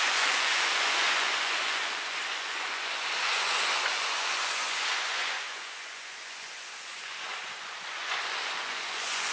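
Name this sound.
ocean waves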